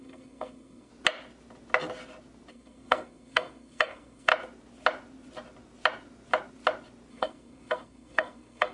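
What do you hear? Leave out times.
Serrated kitchen knife chopping mushrooms and a green chili on a bamboo cutting board.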